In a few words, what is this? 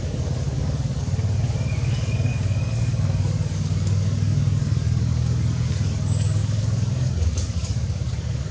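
engine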